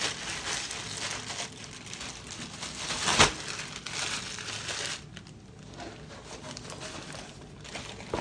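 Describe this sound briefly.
Scattered sharp clicks and knocks as a tripod's legs and clamps are folded.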